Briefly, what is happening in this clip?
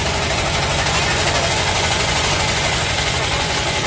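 Engine of a wooden river boat running steadily under way, a constant low drone that holds unchanged throughout.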